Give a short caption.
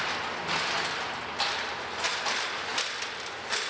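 A Mortec high-speed sectional door opening, with a run of sharp clicks and rattles from its panels and track.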